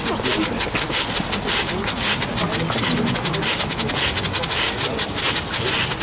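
Firework strobe pots (Pyrotrade SST-X-60 strobes) popping faintly in rapid, irregular snaps, several strobes going at once so the pops overlap.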